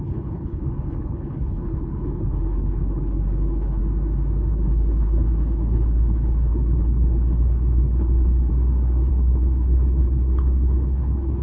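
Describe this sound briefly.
Boeing 737-800's CFM56-7B jet engine spooling up during engine start, heard inside the cabin: a steady rumble with a low hum that climbs in pitch in steps.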